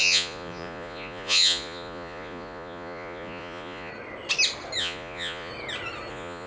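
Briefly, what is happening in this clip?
Rose-ringed parakeet calling.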